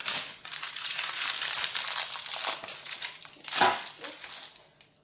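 Baking paper crinkling and rustling as a baked loaf cake is lifted out of its tin by the paper lining, with a louder crackle about three and a half seconds in.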